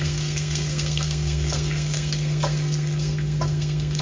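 A tempering of peanuts, mustard seeds, dried red chillies and curry leaves frying in ghee in a small steel pan: a steady sizzle with scattered small pops and crackles, over a steady low hum.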